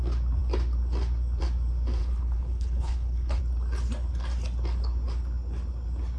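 A person chewing soft food close to the microphone: irregular mouth clicks a few times a second, over a steady low hum.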